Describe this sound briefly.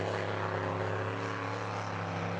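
Supercharged race-boat engines at full throttle: one boat's engine passes close, loud.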